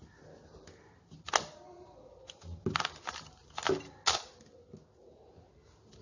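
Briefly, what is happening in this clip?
A 3×3 Rubik's cube being turned by hand: its plastic layers clicking and clacking in short, uneven bursts, a dozen or so sharp clicks with pauses between.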